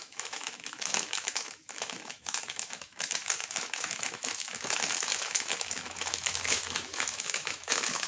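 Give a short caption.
A plastic foil Hot Wheels Mystery Models blind bag being handled and squeezed in the hand, crinkling continuously.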